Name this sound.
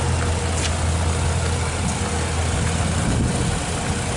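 car engine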